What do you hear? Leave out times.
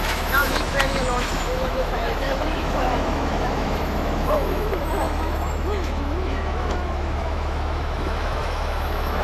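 City street noise: road traffic with a steady low rumble, and people's voices around.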